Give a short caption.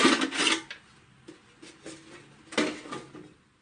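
Screwdriver working the screws on a sheet-metal instrument case, a run of small clicks.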